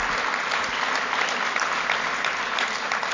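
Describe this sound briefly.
Audience applauding with steady clapping.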